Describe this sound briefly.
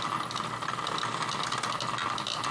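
Several HEXBUG Nano Nitro micro-robots buzzing and rattling as their vibration motors shake them along plastic habitat tracks, a steady, dense clatter of tiny ticks.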